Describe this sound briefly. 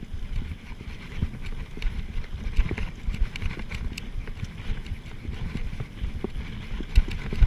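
Mountain bike ridden over a bumpy dirt trail: a steady rumble of the tyres with frequent irregular knocks and rattles as the bike hits ruts and roots, picked up on a chest-mounted GoPro.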